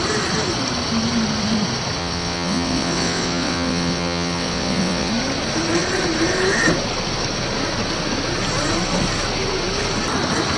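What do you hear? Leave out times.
Steady rushing water of a small waterfall and rocky creek.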